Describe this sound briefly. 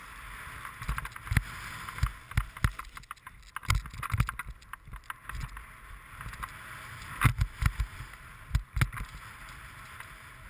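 Snowboard sliding and scraping over snow, with a rushing noise and frequent sharp thumps as the board rides over bumpy, chopped snow.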